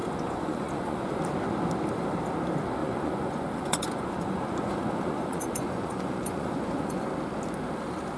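A cat crunching dry kibble: scattered sharp crunches, clearest about four seconds in and again near nine seconds, over a steady low background rush.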